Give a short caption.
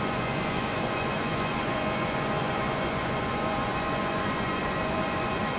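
Boeing 767-300ER jet engines running on the runway, a steady whine of several tones over a rushing hiss that holds at an even level.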